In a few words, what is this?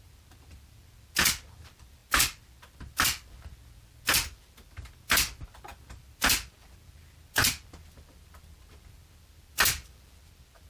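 nail gun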